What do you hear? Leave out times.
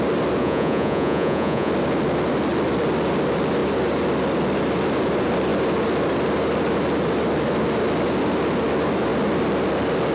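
Steady drone of a light propeller aircraft in cruise, engine and airflow heard from inside the cabin.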